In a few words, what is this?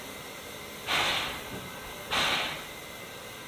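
steam locomotive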